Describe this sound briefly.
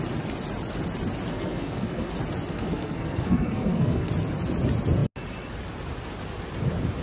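Heavy rain and floodwater rushing down a street in a flash flood, a loud, steady, dense noise of water.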